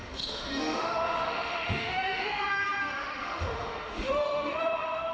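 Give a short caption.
Indoor volleyball play in a reverberant sports hall.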